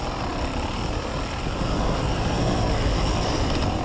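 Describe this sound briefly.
2015 Beta 250RR two-stroke dirt bike engine being ridden hard, its pitch rising and falling constantly as the throttle is worked.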